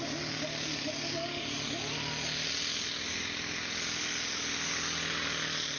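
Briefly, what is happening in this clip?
Diesel engine of a Scania pulling truck at full power, dragging the weight sled, a heavy steady roar with hiss from the exhaust and turbo.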